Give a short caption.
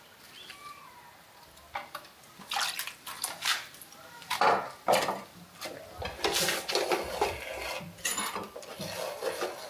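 Cooking pots, pans and metal utensils being handled: scattered clinks and knocks.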